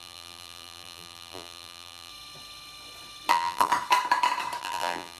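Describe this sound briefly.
Kodak Step ZINK photo printer printing: a steady, high-pitched motor whine with scattered faint clicks as the photo paper feeds slowly out of the slot.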